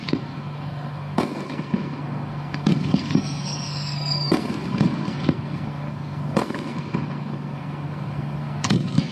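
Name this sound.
fireworks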